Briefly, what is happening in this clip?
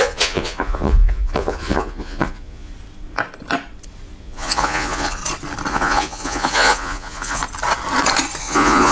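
Hard frozen ice being bitten and chewed, a rapid string of sharp crunches and cracks, with pieces of ice snapping as they are broken off.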